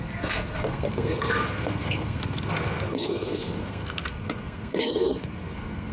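A steel spoon clinking and scraping against a steel pan as fried shallots, tomatoes and chillies are scooped into a granite grinding stone, with scattered sharp clinks.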